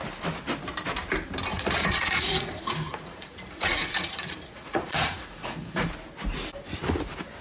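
Scattered rustles, clicks and knocks of someone rummaging at a dresser and a closet, with one sharp knock about five seconds in.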